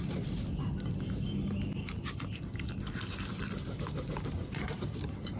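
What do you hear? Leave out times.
Wire whisk beating a wet flour-and-coconut-milk batter in a glass bowl, with faint, irregular clicks and scraping of the wires against the bowl as the lumps are beaten out.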